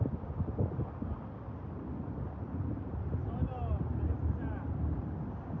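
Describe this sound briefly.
Busy city street ambience: passers-by talking over a steady wash of traffic.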